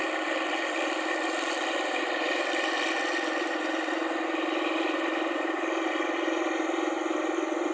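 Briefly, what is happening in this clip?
New Holland 8060 combine harvester running steadily while harvesting rice: a continuous engine drone with the whir of its machinery.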